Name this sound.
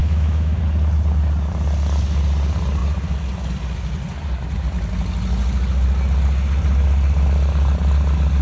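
seaplane engine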